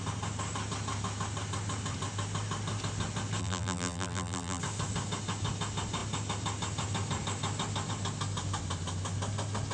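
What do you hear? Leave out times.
Compact loader's diesel engine running hard with a rapid, even clatter as it pushes a bucketful of dirt.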